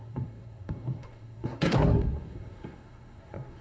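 A wooden room door shutting with a single heavy thunk about two seconds in.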